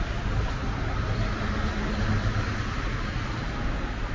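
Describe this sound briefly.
Steady road traffic noise.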